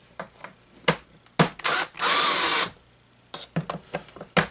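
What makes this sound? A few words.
cordless drill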